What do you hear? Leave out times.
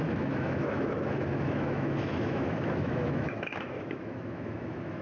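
Steady low mechanical rumble at a working fire scene, with faint voices.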